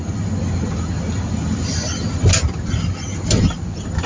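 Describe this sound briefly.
Steady low engine and road hum heard from inside a moving vehicle's cabin, with a few sharp knocks or clicks.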